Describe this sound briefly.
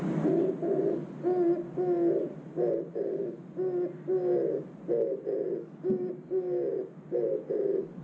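Oriental turtle dove cooing.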